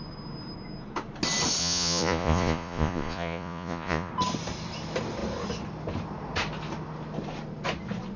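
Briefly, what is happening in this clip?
Inside a city bus at highway speed: a steady run of diesel engine and tyre noise.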